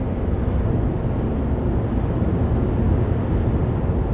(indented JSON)
{
  "title": "Jizanmilek, Koto island - In a tunnel",
  "date": "2014-10-29 12:55:00",
  "description": "In a tunnel, inside the cave\nZoom H2n MS+XY",
  "latitude": "22.06",
  "longitude": "121.57",
  "altitude": "52",
  "timezone": "Asia/Taipei"
}